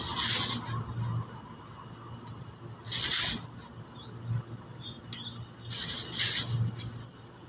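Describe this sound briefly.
Short bursts of rustling, about four of them.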